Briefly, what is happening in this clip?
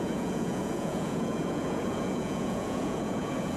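London Underground 1992 tube stock train pulling away and running past, its traction motors giving a whine that rises in pitch as it accelerates over the wheel and track rumble.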